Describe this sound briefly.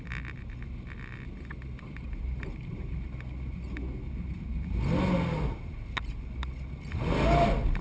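V8 jet boat engine idling with a steady low hum, while water laps and splashes against the hull right beside the microphone.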